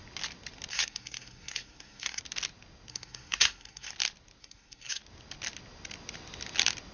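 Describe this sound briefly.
A 3x3 Rubik's cube being turned fast by hand in a timed solve.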